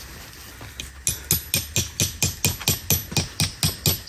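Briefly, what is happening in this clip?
Tent peg being hammered into the ground.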